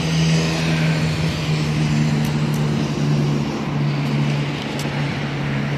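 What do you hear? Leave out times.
Road traffic: a steady low engine hum.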